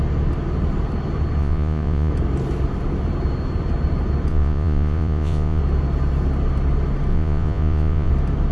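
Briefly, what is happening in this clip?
Vehicle engine and tyre noise heard from inside the cab while driving slowly on a dirt track: a steady low hum that rises and falls a little with the engine speed.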